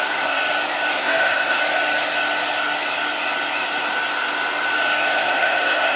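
Handheld craft heat tool blowing steadily, a fan rush with a steady motor whine, as it dries chalk paste on a sign.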